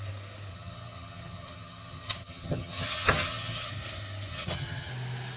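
Diced onions sizzling in olive oil in a stainless steel pot while a wooden spoon stirs them, with a few light knocks of the spoon. The sizzle grows louder about halfway through, as the stirring gets going.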